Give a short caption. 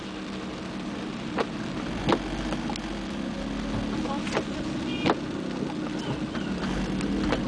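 Car engine running at low speed, heard from inside the cabin, growing slowly louder.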